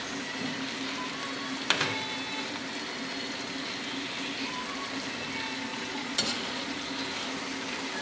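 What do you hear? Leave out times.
Chicken pieces with carrots, tomato and onion sizzling as they fry in a pan. A spatula stirs them, knocking and scraping against the pan now and then.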